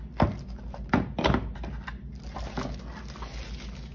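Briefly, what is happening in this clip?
Plastic wrap crinkling as it is peeled off a small tic-tac-toe set, with the game pieces clicking and clattering as they are handled and set down on a table.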